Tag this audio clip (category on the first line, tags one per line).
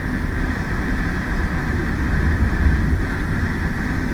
Soundscapes > Nature
natural-soundscape
weather-data